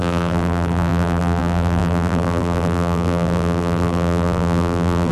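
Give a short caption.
Stock 1965 Corvette coupe's 327 cubic-inch, 350 hp small-block V8, heard from inside the cabin on the move.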